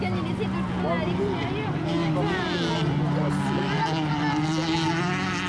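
Several racing cars' engines running hard on a dirt circuit, a steady drone whose pitch drops about halfway through as the cars lift off and accelerate again.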